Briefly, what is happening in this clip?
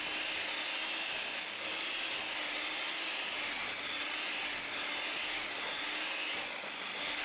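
Electric hand mixer running with its beaters in a glass bowl of cream cheese.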